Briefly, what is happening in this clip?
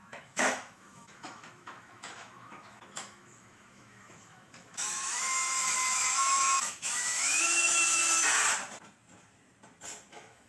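Cordless drill running into the corner joint of a wooden drawer frame.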